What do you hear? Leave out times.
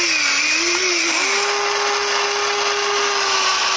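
Electric motors of a Huina radio-controlled toy excavator whining as the arm and bucket move, the pitch dipping and rising with the load.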